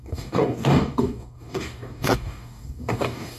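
Several knocks and clunks of a car door and cabin being handled as someone climbs into the driver's seat, the loudest about half a second in and another about two seconds in, over a faint steady hum.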